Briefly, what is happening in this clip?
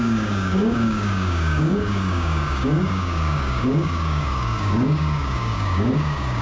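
BMW S54 3.2-litre straight-six engine being run on a rolling-road dyno.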